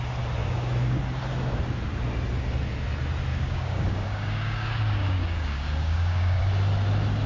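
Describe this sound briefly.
Jeep Wrangler engine running as the 4x4 drives along the beach through the edge of the surf.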